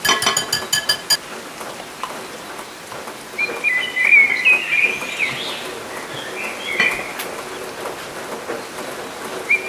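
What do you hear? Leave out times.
Electric hand mixer running, its wire beaters whipping egg whites in a glass bowl.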